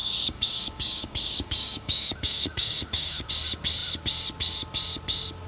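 A series of about fifteen short, harsh, high-pitched calls from an animal, about three a second. They grow louder over the first two seconds, hold steady, then stop abruptly shortly before the end.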